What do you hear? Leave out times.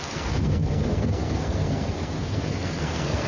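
Steady rain falling, an even hiss.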